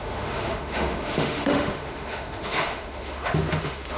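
A small cardboard box being handled and opened, with rustling and scraping and a sharp knock about one and a half seconds in, and another softer knock near the end.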